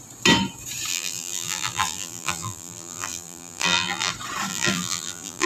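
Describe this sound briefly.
Metal tongs clinking and scraping against a baking dish as roasting chicken pieces are turned over, in irregular sharp clicks.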